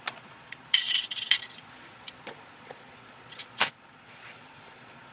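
Thin aluminum plates clinking and scraping on a concrete floor as they are shifted back into place, with scattered sharp clicks, a brief metallic rattle about a second in and a single sharp click past the middle.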